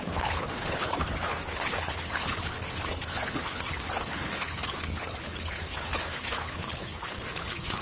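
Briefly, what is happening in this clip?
Water splashing and trickling around a small fishing boat.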